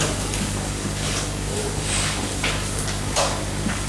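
Marker writing on a whiteboard: faint, quick scratchy strokes, the loudest about three seconds in, over a low steady hum.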